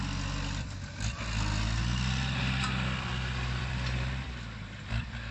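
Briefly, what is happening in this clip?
Kubota tractor's diesel engine working under load as it pushes soil with a front dozer blade. Its pitch rises and falls over and over as the load comes and goes, with a few knocks.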